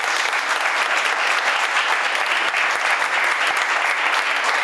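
A small crowd applauding: dense, steady clapping of many hands.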